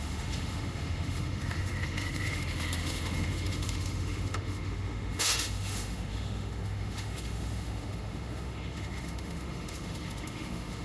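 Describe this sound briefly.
Steady low rumble of road and engine noise from a moving vehicle.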